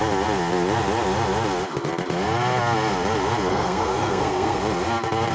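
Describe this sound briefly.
Two-stroke chainsaw running at cutting speed as it rips a log lengthwise into boards, the engine pitch wavering up and down as the chain works through the wood.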